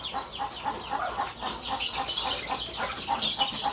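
A brood of ten-day-old chicks peeping continuously: many short, high-pitched, falling peeps overlapping several times a second.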